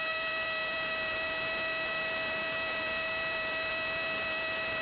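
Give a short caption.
70 mm electric ducted fan of a Sapac Typhoon RC jet whining steadily at high throttle in flight, very loud and close up, heard from a camera mounted on the airframe.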